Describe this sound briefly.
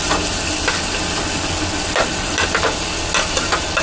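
Mustard-and-poppy paste frying faintly in oil in a pan, broken by a scattering of light clicks and taps as a metal spatula moves fried pointed gourds into it.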